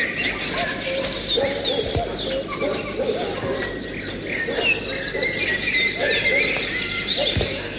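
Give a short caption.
Rural birds calling: a steady chorus of short repeated calls, some low and some high and chirping.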